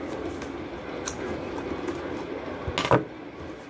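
A knife blade scraping and slicing along the tape and cardboard of a shipping box, with faint clicks, then one sharp knock about three seconds in as the box or blade is handled.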